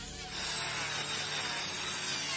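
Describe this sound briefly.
A handheld electric power tool running and cutting into a hardwood bed leg.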